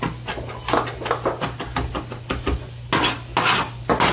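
Chef's knife slicing garlic cloves on a plastic cutting board: quick, repeated taps of the blade on the board, about four or five a second, with a few louder knocks in the second half.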